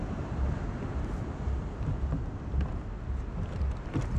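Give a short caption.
Steady wind rumble on the microphone.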